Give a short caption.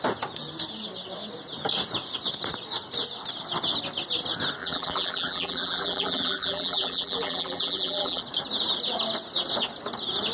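A flock of young chicks peeping continuously in short, high, falling chirps inside a metal mesh cage.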